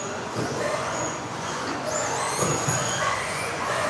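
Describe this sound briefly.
Electric off-road RC cars of the modified class racing on an indoor hall track: high-pitched motor whine that keeps rising and falling as they accelerate and brake, over a running wash of wheel and chassis noise, echoing in the hall.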